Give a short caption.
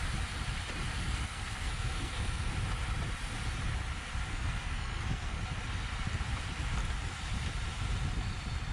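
Steady wind rush and tyre noise of a road bike ridden at speed, heard through a GoPro's microphone, heaviest in the low rumble.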